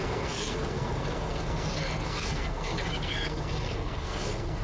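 Diesel engine of heavy earthmoving machinery running steadily with a deep rumble, with scattered short higher-pitched scraping noises over it.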